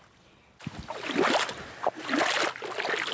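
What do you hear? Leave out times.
Small waves washing in shallow water, swelling and easing.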